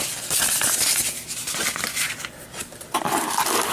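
Rustling and crinkling of packaging as a small white cardboard box is opened and rummaged through by hand, loudest in the first second and again about three seconds in.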